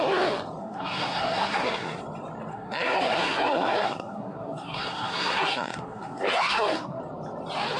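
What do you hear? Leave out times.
Small plastic zipper on a nylon windbreaker being zipped up and down over and over, about a dozen strokes with short pauses between them. The zipper is quite loud. A few quick, sharp pulls stand out as louder than the rest.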